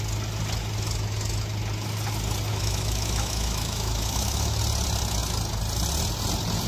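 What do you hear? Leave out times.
JCB 3DX backhoe loader's diesel engine running steadily under load, with a few knocks from the bucket working the soil.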